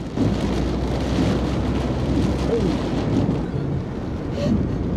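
Heavy rain beating on a moving car's roof and windscreen, heard from inside the cabin, with a low steady rumble underneath.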